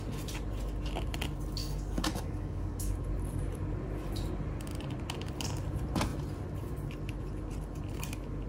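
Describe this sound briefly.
Small plastic toy pieces clicking and tapping as they are handled and snapped onto a doll-sized pet figure.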